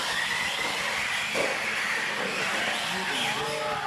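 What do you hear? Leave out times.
Radio-controlled trucks racing on a bare concrete floor: motors whining up and down and tyres scrubbing, in a big echoing room.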